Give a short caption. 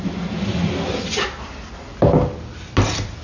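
Putty knife spreading and scraping drywall joint compound into an inside corner, in irregular strokes with a few sharp taps of the knife.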